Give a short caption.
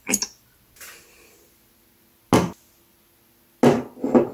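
Dishes being handled and set down on a hard counter: a string of short, separate clinks and knocks with silence between them.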